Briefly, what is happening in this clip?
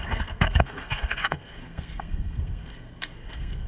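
Rumbling, rubbing handling noise from a GoPro strapped to a German Shepherd as the dog moves, with a few sharp knocks.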